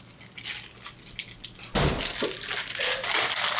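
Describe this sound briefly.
Ice cubes being freed from a freezer and clinking together.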